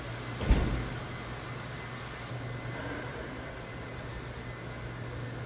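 Steady low machinery hum in a hall of stainless-steel wine tanks and pumps, with one sharp thump about a second in.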